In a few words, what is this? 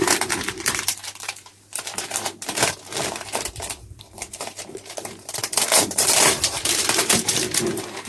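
plastic packaging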